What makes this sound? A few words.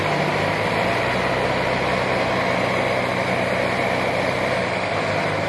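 diesel engine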